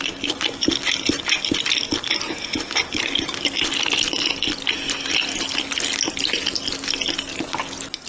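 Close-up wet chewing and lip-smacking from eating jjamppong noodles, a quick patter of moist mouth clicks that thins out near the end.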